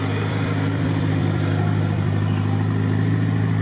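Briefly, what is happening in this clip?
UAZ off-road vehicle's engine running at low revs as it crawls through deep mud.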